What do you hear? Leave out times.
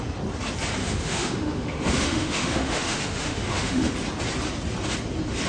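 Close-miked eating sounds of a man eating rice and chicken by hand.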